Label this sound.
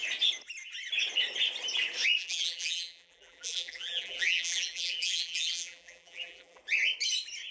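cockatiel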